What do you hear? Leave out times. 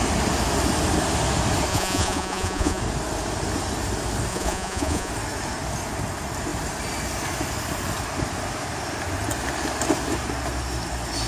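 Riding a bicycle along a city bike lane: steady street traffic and road noise, with wind buffeting the microphone.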